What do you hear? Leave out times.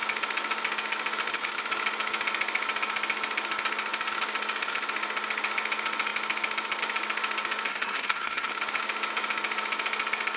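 Steady mechanical running noise: an even hiss with a constant low hum and a few fixed tones, unchanging throughout.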